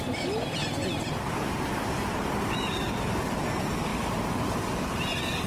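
Steady outdoor background noise with a few faint, short, high chirps about two and a half seconds in and again near the end.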